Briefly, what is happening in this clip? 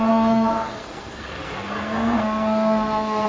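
Cattle lowing.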